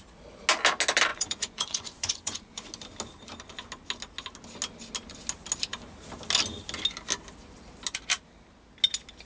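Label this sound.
metal tools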